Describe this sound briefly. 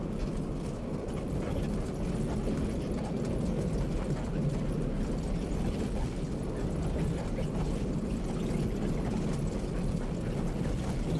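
Bus engine and road noise heard from inside the cab while driving, a steady low drone.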